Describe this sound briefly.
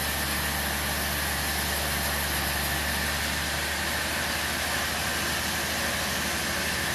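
Band sawmill running with a steady mechanical drone and a steady high tone, its blade sawing through a large log.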